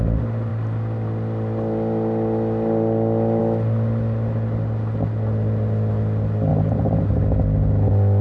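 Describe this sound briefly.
Turbocharged Ford Focus engine and exhaust under way, droning steadily at cruise with a few step changes in pitch.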